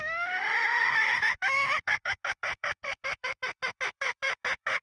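Junglefowl hen lure call, sold as a female calling for a mate to draw in males: one long drawn-out call rising slightly in pitch, then a rapid run of short clucks, about five a second.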